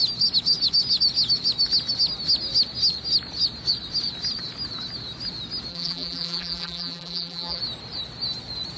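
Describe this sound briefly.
A crowd of Khaki Campbell ducklings peeping.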